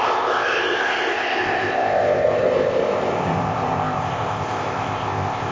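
Stadium goal siren sounding over the crowd after a goal: one long tone that slides down in pitch and dies away about two and a half seconds in. The crowd noise carries on underneath.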